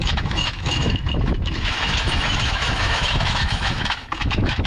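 Belt of linked cannon rounds for an AH-1Z Viper clinking and ratcheting as it is fed by hand into the helicopter's ammunition bay: a rapid, uneven run of metallic clicks.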